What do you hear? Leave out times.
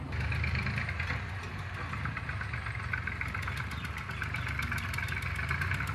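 A faint engine running steadily at a distance.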